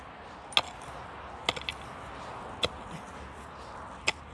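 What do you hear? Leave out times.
Pickaxe striking dry, grassy ground as a planting hole is dug.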